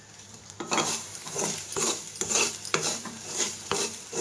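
Wooden spatula scraping and stirring grated coconut and cashews roasting in ghee in a metal pan, in quick repeated strokes about two to three a second, starting about a second in.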